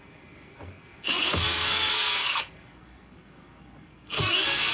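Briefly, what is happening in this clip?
Power drill/driver backing out the screws that hold a speaker's midrange drivers, in five short runs.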